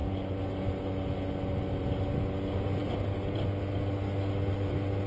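Motor scooter engine running at a steady pitch while cruising, heard from the rider's seat along with road noise.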